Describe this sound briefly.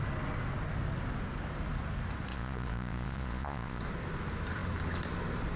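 Steady low rumble of city traffic, with a few faint clicks and taps.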